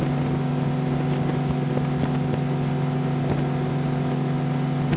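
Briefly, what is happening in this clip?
A single Yamaha 300 V6 four-stroke outboard holding a steady drone at wide-open throttle, driving a 30-foot boat on plane at about 37 to 38 mph with the other engine shut off. Water rushing past the hull and wind on the microphone run underneath.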